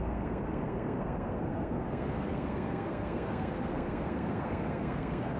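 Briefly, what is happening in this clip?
Surf breaking on a sandy beach: a steady wash of waves.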